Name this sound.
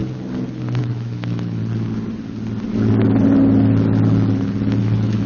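aircraft engine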